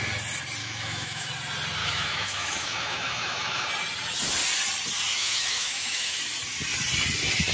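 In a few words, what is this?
cutting torch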